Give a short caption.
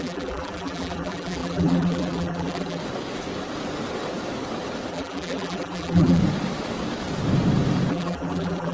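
Steady rain falling, with rumbles of thunder.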